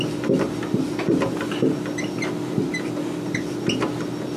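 Dry-erase marker drawing short arrows on a whiteboard: a series of short taps and strokes with small squeaks, over a faint steady hum.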